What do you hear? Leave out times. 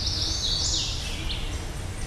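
Woodland birds singing: a run of high, varied chirping phrases over faint steady background noise.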